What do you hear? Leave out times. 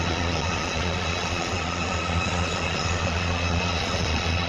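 Diesel locomotive and its train rolling slowly past: a steady low rumble of engine and wheels, with a constant high whine over it.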